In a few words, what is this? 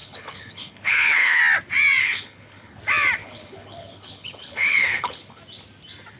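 crow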